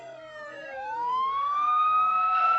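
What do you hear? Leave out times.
Police car siren wailing.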